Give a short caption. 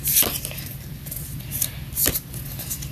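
Trading cards being handled.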